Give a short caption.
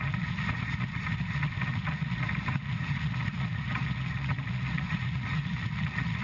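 Driving wheels and coupling rods of the steam locomotive ČSD 475.179 running at about 100 km/h, heard from right beside the wheels as a steady, dense rumble with no let-up.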